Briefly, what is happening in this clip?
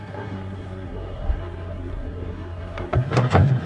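Huina 1580 RC excavator's electric motors humming steadily as the arm and bucket move.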